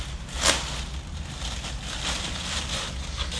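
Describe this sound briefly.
Clear plastic bag rustling and crinkling as a wrapped sewing-machine extension table is handled and laid down.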